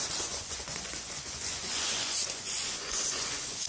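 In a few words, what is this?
kitten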